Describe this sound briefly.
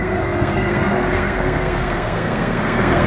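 Fendt tractor's diesel engine working hard as it ploughs through deep mud and muddy water, the engine note rising and falling.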